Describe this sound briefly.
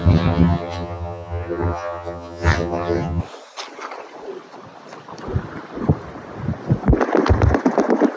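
Scattered clicks and knocks from handling a fishing rod and line, with footsteps crunching on rocks and coral gravel.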